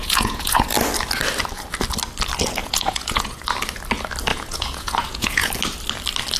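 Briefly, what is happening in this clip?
Labrador retriever chewing raw duck close to the microphone: wet chewing with many sharp crunches coming at irregular intervals.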